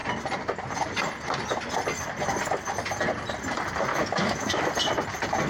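Clip-clop of two carriage horses' hooves, a Haflinger and an Appaloosa pulling a carriage along a path, in a quick, uneven run of sharp strikes.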